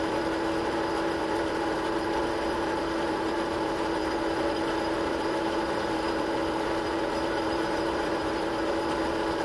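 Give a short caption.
Metal lathe running at a steady speed, a steady hum with one strong tone, as a small boring bar cuts the bolt-nose recess into a rifle barrel's threaded tenon.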